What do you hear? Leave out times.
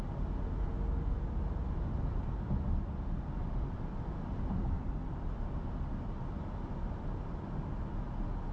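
Cabin noise of a Citroën C5 Aircross plug-in hybrid driving at road speed: a steady low rumble of tyre and road noise.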